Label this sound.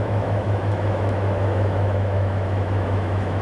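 engine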